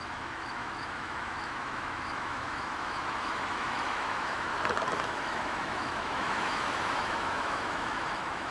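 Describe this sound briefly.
NJ Transit push-pull commuter train pulling out of the station.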